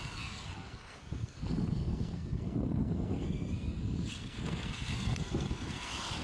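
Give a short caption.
Radio-controlled cars racing on asphalt.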